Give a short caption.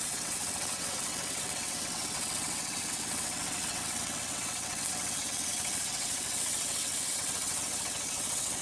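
Band sawmill running with a steady machine hum as its band blade cuts a teak log.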